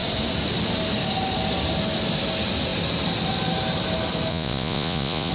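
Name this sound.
train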